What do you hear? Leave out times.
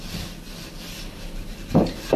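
Wooden rolling pin knocking against a stone countertop while dough is rolled out.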